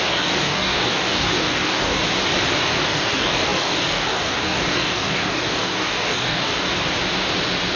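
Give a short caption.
Heavy monsoon storm: a dense, steady hiss of rain pouring onto paving and foliage, with strong wind through the trees.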